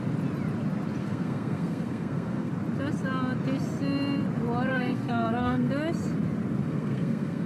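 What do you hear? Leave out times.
Steady low rumbling background noise.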